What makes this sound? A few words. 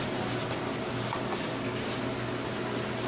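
dishes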